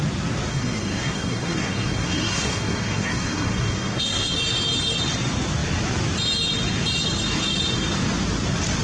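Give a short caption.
Steady outdoor ambient noise with a low rumble.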